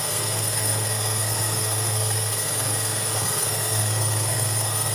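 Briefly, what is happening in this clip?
Homemade CNC milling machine milling a cam: the spindle runs steadily while an end mill cuts the cam's profile, a continuous machining noise with a steady high whine over a low hum.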